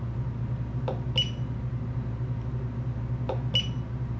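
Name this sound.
drill motor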